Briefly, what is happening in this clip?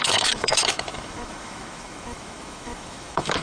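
Small metal parts of an antique Willcox & Gibbs sewing machine clicking and rattling as it is handled.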